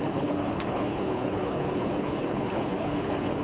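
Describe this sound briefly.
The left Shvetsov ASh-82T 14-cylinder twin-row radial engine of an Il-14 running steadily during a ground run, heard from inside the cockpit as a steady low drone with no change in speed.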